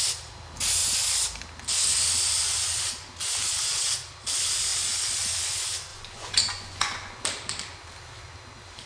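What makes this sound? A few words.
spray can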